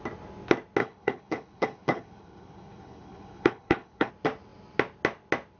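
Immersion blender's metal blending head rapped against the rim of a glass mason jar to knock off clinging mayonnaise: sharp knocks about four a second, a run of six, a pause of over a second, then two runs of four.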